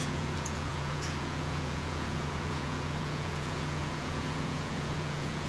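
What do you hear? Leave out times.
Dairy milking equipment running in a tie-stall barn: a steady machine hum from the milking vacuum system.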